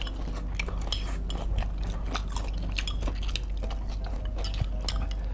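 Close-miked eating: chopsticks clicking and scraping against plates in many small, irregular clicks, with noodles being slurped and chewed.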